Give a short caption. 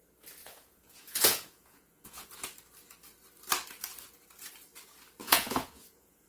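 Boxes of aluminum foil and parchment paper and a plastic basket being handled and set into a wooden kitchen drawer: a string of irregular knocks, scrapes and rustles.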